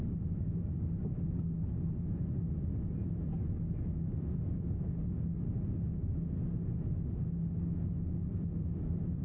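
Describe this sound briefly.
Cabin noise of a Boeing 787-10 airliner in flight, heard from a window seat: a steady, loud rush of jet engine and airflow noise with a constant low hum underneath.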